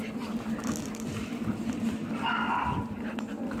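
Dogs at play with a brief dog whine about two and a half seconds in, over a steady low hum.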